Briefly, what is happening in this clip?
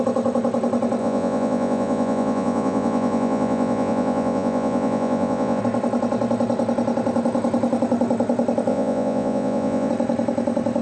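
Vespa 2 hp belt-driven piston air compressor running steadily under test, its electric motor driving the pump and pumping air into the tank.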